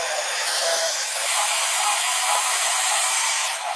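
Hose-fed soldering torch burning with a steady hiss as it heats a copper pipe joint for soldering, dipping briefly near the end.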